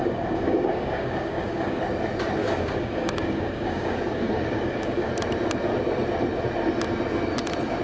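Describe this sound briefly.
Electric commuter train running along the track, heard from inside its rear end.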